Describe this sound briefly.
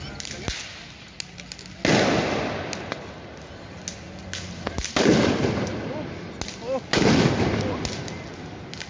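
Fireworks set off on the ground.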